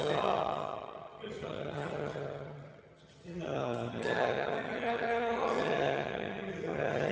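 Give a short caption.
Badminton rally in a sports hall: rackets strike the shuttlecock at irregular intervals, with short squeaks of shoes on the wooden floor between hits, all echoing in the hall.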